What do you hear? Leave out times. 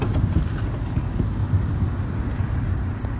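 2018 Dodge Grand Caravan's sliding side door being opened.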